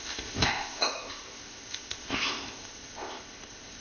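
Wooden spatula stirring and scraping roasted mawa (khoya) around a pan, a few separate strokes, with some light clicks in between.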